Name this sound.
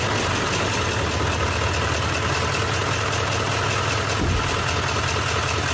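diesel engine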